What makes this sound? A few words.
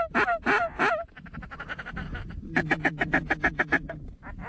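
duck call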